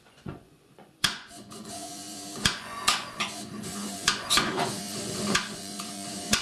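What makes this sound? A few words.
sewing machine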